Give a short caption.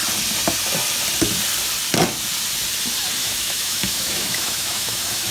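Breaded spot fish frying in a skillet of hot oil: a steady sizzle, with a few sharp clicks and knocks of utensils on the pans.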